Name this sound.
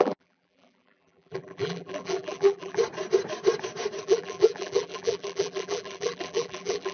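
hand tool on wood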